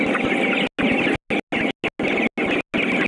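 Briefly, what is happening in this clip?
A large flock of broiler chickens clucking and peeping together in a dense, continuous chatter.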